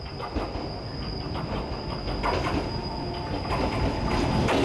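Echizen Railway electric train running along the track and growing louder as it nears, with short clicks from the wheels over the rail and a steady high squeal from the wheels.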